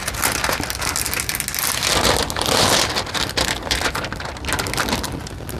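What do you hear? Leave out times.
A rolled diamond painting canvas with its plastic cover sheet crinkling as hands unroll and smooth it flat.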